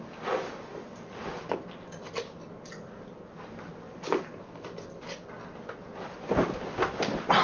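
Scattered soft crunches, clicks and rustles of a person eating snack pieces from a plastic jar, with a few louder ones near the end.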